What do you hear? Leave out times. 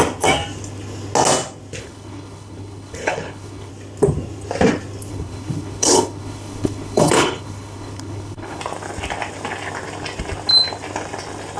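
Kitchen handling sounds: scattered clicks and knocks of utensils, dishes and pans.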